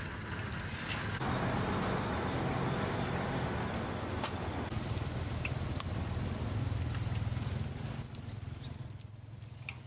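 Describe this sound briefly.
Road vehicle engine running close by, a steady low rumble of street traffic.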